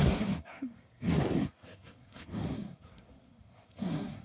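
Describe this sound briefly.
Horse breathing and blowing right at the microphone.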